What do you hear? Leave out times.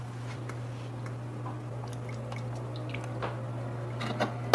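A tiny stainless steel saucepan clinks as it is lifted.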